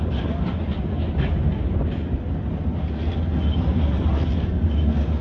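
Streetcar running along its tracks, heard from on board: a steady low rumble of steel wheels on rail, with a few light clicks in the first couple of seconds.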